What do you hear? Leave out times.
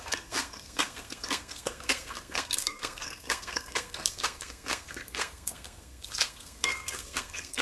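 Metal chopsticks clicking against bowls and cold noodle broth dripping and splashing as noodles are lifted into a small bowl.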